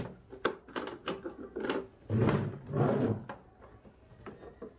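Plastic parts of a portable travel toilet being handled: a run of clicks and knocks, then two louder sliding, rattling stretches between about two and three and a half seconds in.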